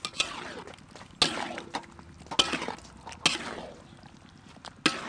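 Metal ladle stirring sliced onions and canned sardines in a wok: a sharp clank against the pan about once a second, each followed by a short scrape.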